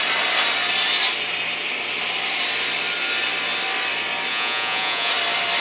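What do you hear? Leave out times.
10-inch radial arm saw crosscutting a thick black walnut slab, the blade pulled slowly through the wood.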